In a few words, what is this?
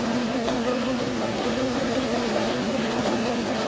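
power tool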